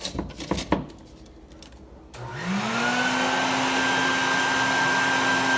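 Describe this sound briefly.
A bee vacuum switched on after a few handling knocks.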